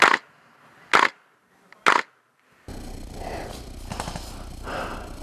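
Airsoft rifle firing three single shots a little under a second apart, each a short sharp crack. About halfway through, this gives way to a steady low hiss with faint rustling in dry leaves.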